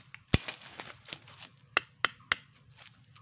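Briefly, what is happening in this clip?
A knife cutting and shaving a thin wooden stick by hand. Clusters of sharp cracks and clicks come in quick runs of several at a time, with scraping in between.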